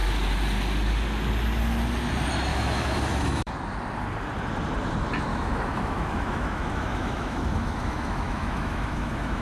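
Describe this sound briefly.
Road traffic passing, with double-decker buses running by, broken into three stretches by two sudden cuts.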